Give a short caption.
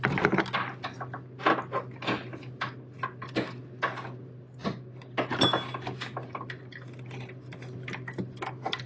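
Hand socket ratchet clicking in short runs, with metal clinks, as an alternator bracket bolt is tightened; a faint steady low hum runs beneath.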